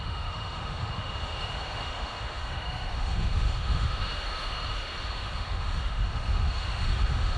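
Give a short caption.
The four turbofan engines of a BAe 146-100 airliner (Lycoming ALF 502s) running at low power as it taxis. The sound is a steady jet rush over a low rumble.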